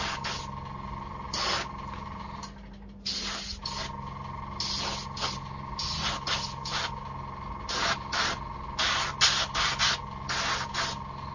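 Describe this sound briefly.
Paint being sprayed in short bursts of hiss, about fifteen of them, over a steady hum.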